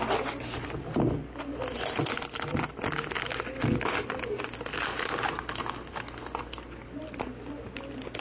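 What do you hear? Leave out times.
Thin clear plastic wrapping on a new Kindle e-reader crinkling in irregular bursts as it is handled, with a few light clicks.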